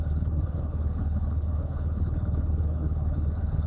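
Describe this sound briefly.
Mustang II light aircraft's piston engine and propeller running steadily at cruise power in flight, a constant low drone heard inside the cockpit.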